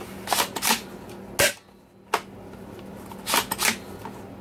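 Hard plastic clicks and clacks as a toy M203-style grenade launcher is fitted to the underside Picatinny rail of a Nerf blaster. The clicks come in small groups, and the loudest is a single sharp snap about one and a half seconds in.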